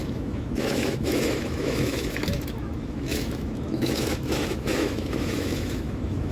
Sound effects > Objects / House appliances
OBJMisc-Samsung Galaxy Smartphone, CU Metal Scooper, Scooping Ice Nicholas Judy TDC
A metal scooper scooping some ice.